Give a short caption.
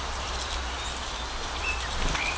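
Small songbirds calling in quick runs of high chirped notes, in bouts separated by short lulls, over a steady low hum.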